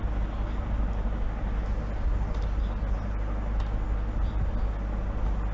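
Steady low rumble with a hiss above it: constant background noise with no speech.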